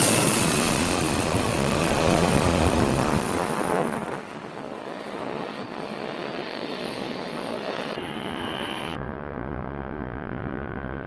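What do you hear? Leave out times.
Boeing 767-300 twin-jet airliner on final approach.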